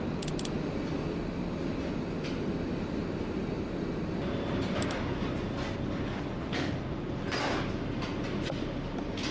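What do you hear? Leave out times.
Steady low rumble of the Ogasawara Maru ferry's engines and hull heard from inside the ship, with scattered light clicks and knocks and one sharp click late on.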